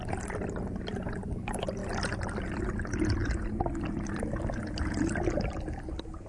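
Underwater sound picked up by the camera: bubbling and a dense crackle of short clicks over a low steady hum. It cuts off suddenly near the end.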